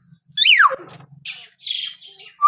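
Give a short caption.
Hill myna calling. It starts with a few harsh raspy notes.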